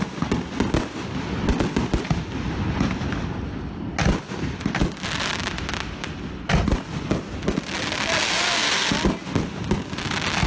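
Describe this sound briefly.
Aerial fireworks going off overhead.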